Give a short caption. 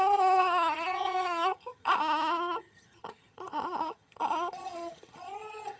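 Newborn baby crying: a string of wailing cries, each rising and falling in pitch, with short catches of breath between them.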